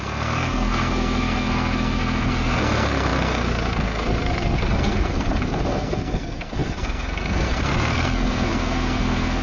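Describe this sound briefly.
Tractor's diesel engine running.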